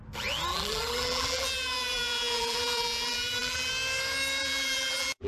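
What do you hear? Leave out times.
Electric hand planer.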